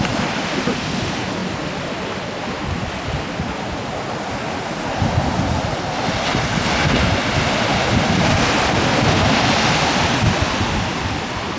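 Sea surf breaking and washing up a sandy beach, the wash swelling louder a couple of times midway, with wind rumbling on the microphone.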